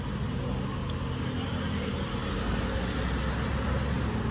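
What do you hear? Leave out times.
Road traffic.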